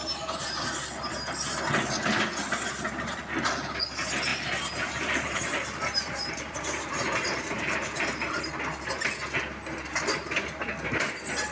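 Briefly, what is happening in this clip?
Hitachi crawler excavator travelling on its steel tracks: the diesel engine running under load with the track links clanking irregularly.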